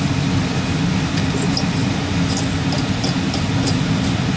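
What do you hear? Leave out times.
Steady low mechanical hum, with a few faint light clicks of a small engine's old valve being turned and rattled in its guide.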